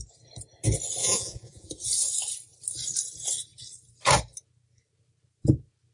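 Metal ice cream scoop scraping and digging through hard-frozen ice cream in a paper tub for a few seconds. Several sharp knocks follow, the loudest just before the end.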